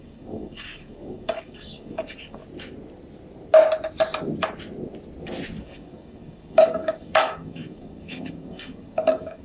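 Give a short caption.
Plastic rings of a ring stacker toy clacking against each other and the stacking post as they are handled and stacked. The clacks come at irregular intervals, a few of them louder than the rest.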